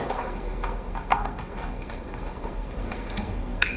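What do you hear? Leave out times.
A few faint, sharp clicks and taps of cable plugs being pushed into the sockets of a diode laser engraver's control box.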